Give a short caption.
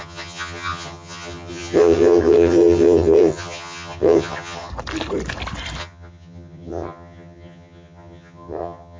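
Backyard poultry (chickens, turkeys and guinea fowl) clucking and calling on and off in short, scattered calls.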